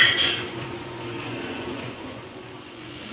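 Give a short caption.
A steel slotted spoon stirring almonds and cashews frying in ghee in a steel pot, with a faint sizzle.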